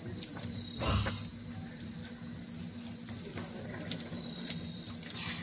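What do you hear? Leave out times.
Steady, high-pitched insect chorus droning without a break.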